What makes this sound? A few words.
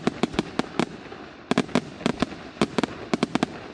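fireworks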